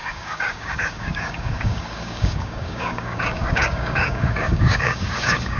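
A dog panting in quick, even breaths, about three a second.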